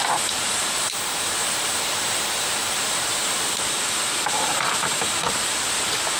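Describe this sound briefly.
Light clicks, taps and rustles of belongings being handled and put away while tidying inside a camper van, in scattered clusters over a steady hiss.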